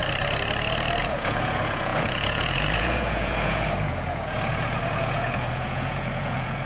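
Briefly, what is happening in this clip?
Kubota L4708 tractor's four-cylinder diesel engine running while it drags soil with a rear grading blade, its pitch drifting up and down as engine speed changes.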